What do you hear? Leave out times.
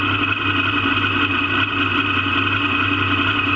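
Motorcycle engine running at a steady, unchanging pitch, picked up close by a camera mounted low on the bike.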